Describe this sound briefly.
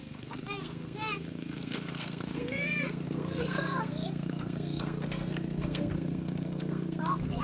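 Chicken grilling over a small wood fire, sizzling and crackling, under children's voices calling out. A steady low hum runs underneath.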